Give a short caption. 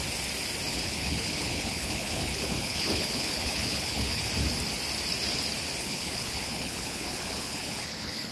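Heavy rain mixed with hail pouring onto parked cars and pavement: a steady hiss, with low rumbles now and then.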